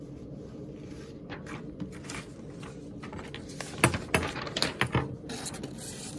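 Hands handling paper and cardboard while a printed backdrop sheet is swapped: scattered clicks and rustles, loudest and densest about four to five seconds in, over a steady low hum.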